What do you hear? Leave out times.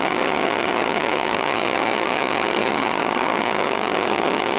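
Automatic cold saw running, its carbide-tipped circular blade cutting metal bar stock: a steady grinding whirr with a faint hum.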